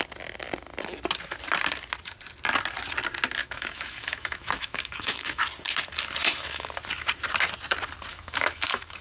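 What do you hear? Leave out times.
Cardboard-and-plastic toy packaging crinkling and tearing as it is handled and opened by hand, with many scattered sharp clicks and taps.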